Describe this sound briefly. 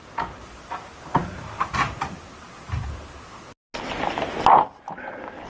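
Scattered light clicks and knocks.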